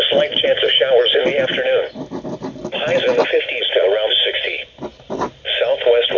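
A radio weather forecast: a voice reading the forecast, thin and narrow as through a small radio speaker, with two short pauses.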